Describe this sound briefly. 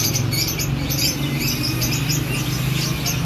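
Small caged birds chirping rapidly and continuously, many short high chirps overlapping, over a low steady hum.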